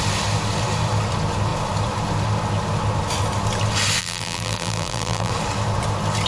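A steady low hum from the stove area, with broth simmering in a large pot. Twice, about three and a half seconds in and again near the end, a ladleful of broth is poured splashing through a mesh strainer back into the pot while the scum is skimmed off.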